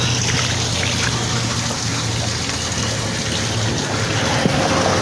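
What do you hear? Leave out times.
Pooled water on pavement running and trickling away down a freshly unclogged drain, a steady wash of flowing water with a low steady hum underneath.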